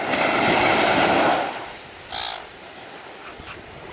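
A small wave breaks and washes up the sand, then a gull gives one short call about two seconds in.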